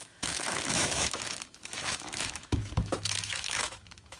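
Clear plastic bag crinkling and rustling as it is pulled off a boxed item, with a low knock about three seconds in.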